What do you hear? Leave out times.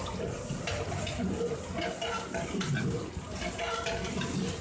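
Long metal ladle stirring through a large aluminium cooking pot of hot water, sloshing and clinking against the pot's side with many short knocks.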